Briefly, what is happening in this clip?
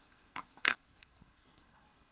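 Small scissors snipping wool fibres, trimming the fur of a needle-felted cat face.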